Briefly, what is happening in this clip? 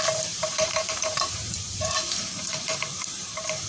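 Crispy pancetta sizzling quietly in hot oil in a frying pan on low heat, with scattered sharp clicks of a plastic slotted spatula against the nonstick pan as the pieces are scooped out.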